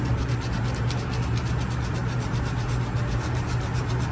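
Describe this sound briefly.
Fingers rubbing and scraping a block of achiote (annatto paste) against a small bowl with a little water: a steady soft scraping as the paste dissolves and gives off its red colour.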